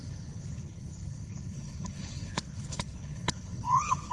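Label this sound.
bird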